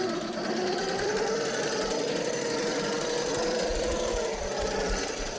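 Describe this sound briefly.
Axial SCX10 III RC crawler's 2300kv brushless motor and geared drivetrain whining steadily as the truck crawls slowly over rock.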